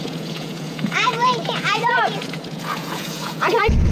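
Children's high voices calling out in short bursts over a faint hiss of water spraying from a garden hose.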